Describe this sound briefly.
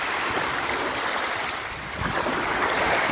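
Shallow sea water washing gently onto sand, with wind rumbling on the microphone.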